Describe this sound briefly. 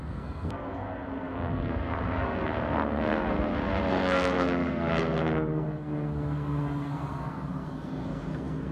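Formation of single-engine propeller aerobatic planes droning overhead, the pitch of their engines sweeping up and down as they pass.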